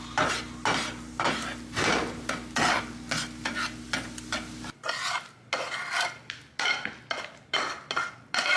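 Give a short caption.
Spatula stirring and scraping scrambled eggs in a frying pan.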